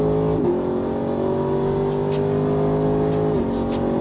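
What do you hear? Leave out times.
Ford Mustang with a 10-speed automatic accelerating hard down a drag strip.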